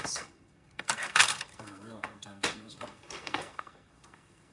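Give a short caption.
Handling of die-cast toy cars and clear plastic blister packaging on a metal tabletop: a few short bursts of crinkly plastic rustling.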